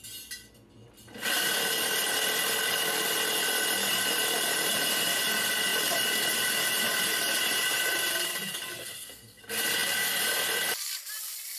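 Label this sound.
angle grinder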